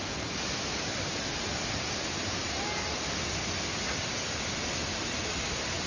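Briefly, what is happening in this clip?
Triberg Waterfalls cascading: a steady, even rushing of falling water.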